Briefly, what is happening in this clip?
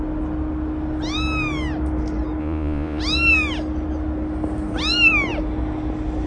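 Three-week-old British Shorthair kittens mewing.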